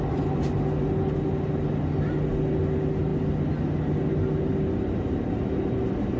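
Steady engine and road noise of a vehicle under way, with a low hum that drops out about five seconds in.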